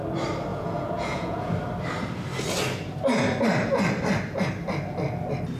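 Short, breathy human vocal sounds: a puff of breath, then from about three seconds in a quick run of short grunts falling in pitch that fades out.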